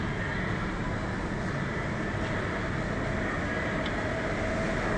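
Steady low rumbling background noise of a supermarket aisle by the refrigerated meat cases.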